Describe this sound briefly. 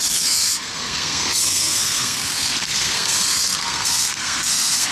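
Aerosol spray paint can hissing in bursts of varying length, starting and stopping again and again as paint is sprayed onto a wall.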